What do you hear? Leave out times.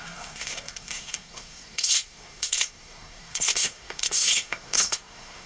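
High-voltage arcing from a CRT TV's EHT anode cap held a short gap from the picture tube: irregular sharp spark snaps coming in clusters, with a stretch of denser crackle. The arcing is being used to 'charge' (rejuvenate) a weak picture tube without a tube charger.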